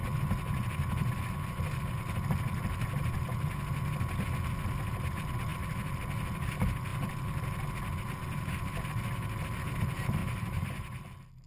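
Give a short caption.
Evinrude 50 hp E-TEC two-stroke outboard motor on a Quintrex 440 Hornet Trophy running steadily under way, heard from on board with a heavy low rumble.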